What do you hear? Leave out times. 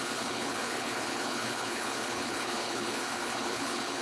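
Steady hum and whine of an electric motor running at constant speed, with no change in pitch or level.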